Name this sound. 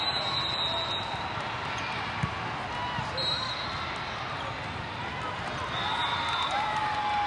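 volleyball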